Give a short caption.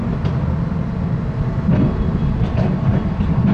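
SANY tracked excavator's diesel engine running steadily under load, with scattered metallic clanks and knocks from its tracks and bucket.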